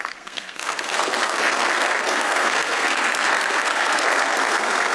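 Audience applauding, starting right after the speech ends, building up over the first second and then holding steady.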